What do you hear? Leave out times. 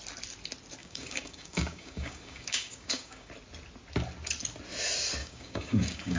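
Close-up chewing and mouth sounds of a person eating spicy chicken and rice: irregular sharp, wet clicks and smacks.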